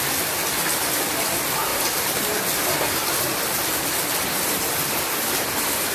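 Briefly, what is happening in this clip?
Steady rain: an even hiss dotted with many single drop ticks.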